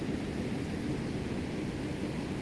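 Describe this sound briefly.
Steady rush of water pouring through a dam spillway.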